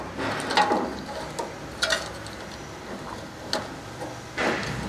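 Wires being pulled and worked free of a slot in a pellet grill's sheet-metal housing: irregular rustling and scraping, with a few sharp clicks.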